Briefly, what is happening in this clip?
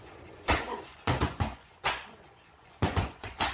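A training stick striking a hanging heavy bag: about ten sharp whacks in quick, irregular clusters.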